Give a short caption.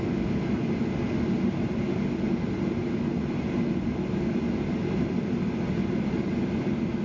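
Steady cabin noise inside a Boeing 737-800 taxiing after landing: the engines at idle and the air-conditioning, an even low hum.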